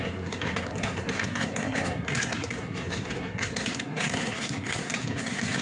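Close-up chewing of a crisp, sweet cracker: a run of irregular sharp crunches and crackles.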